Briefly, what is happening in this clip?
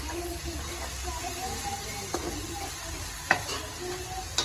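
Food sizzling in a frying pan, with a few sharp clicks as it is stirred.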